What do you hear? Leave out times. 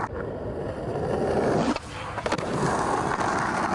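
Skateboard wheels rolling loudly over rough, cracked asphalt, broken by sharp wooden clacks of the board being popped and landing flip tricks.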